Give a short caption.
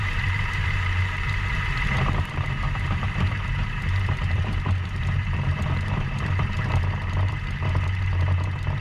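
Kinner radial engine of a Bird biplane running steadily at low power while the plane taxis on grass, with its propeller.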